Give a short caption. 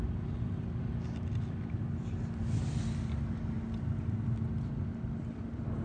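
A steady low engine drone, like a motor idling.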